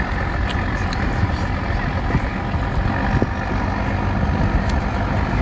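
Steady, loud drone of an idling engine, with a few faint sharp clicks.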